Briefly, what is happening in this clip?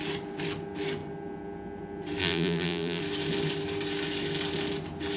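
Stick (arc) welder on steel: a few short crackles as the electrode is struck against the metal to start the arc.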